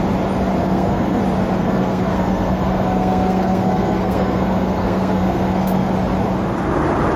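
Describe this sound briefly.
Steady airliner cabin noise inside a Boeing 777-300ER: an even rushing hum.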